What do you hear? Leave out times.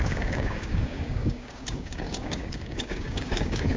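Mountain bike descending a rough dirt trail: a constant rumble of tyres over dirt and rocks, with many sharp rattles and knocks from the bike over bumps.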